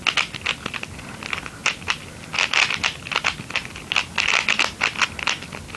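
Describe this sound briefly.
A plastic 3x3 speedcube being turned fast during a timed solve: rapid clicking and clacking layer turns in bursts, with brief pauses between them.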